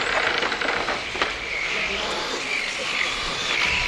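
Several radio-controlled electric touring cars racing: a high motor whine that rises and fades as the cars go past, with a sharp click about one and a half seconds in.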